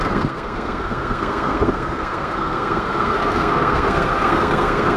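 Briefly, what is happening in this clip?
Wind rushing over the microphone on a moving bicycle, a steady noisy rush.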